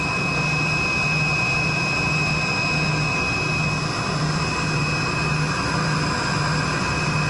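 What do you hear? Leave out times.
Steady cabin noise of a Tupolev Tu-134B-3 in flight from its rear-mounted Soloviev D-30 turbofans.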